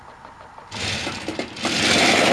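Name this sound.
toy train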